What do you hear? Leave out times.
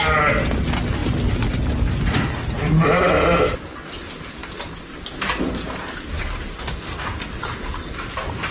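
A penned flock of ewes and lambs bleating, many loud calls overlapping one another.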